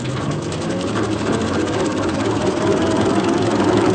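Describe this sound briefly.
Electric PTO motor of a converted David Brown 880 tractor starting a 1.5 m slasher mower. There are three knocks as the drive takes up.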